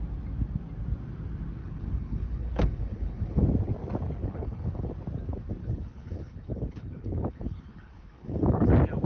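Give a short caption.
Low rumbling noise from wind and handling on a handheld phone microphone.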